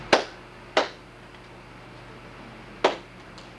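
Three sharp hand claps or slaps, two close together and a third about two seconds later, each with a short echo from the room.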